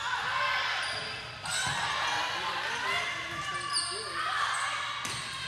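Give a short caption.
Volleyball rally in an echoing gym: players and spectators keep calling and shouting while the ball is struck several times with short thuds. Sneakers squeak briefly on the hardwood floor.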